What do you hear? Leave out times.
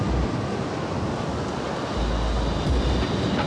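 Wind buffeting the microphone in low rumbling gusts, over the steady rush of breaking surf.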